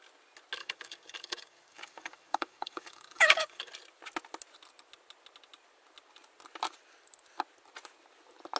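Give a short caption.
Brisk, rapid scraping strokes in two bursts against the metal of a restored hand drill.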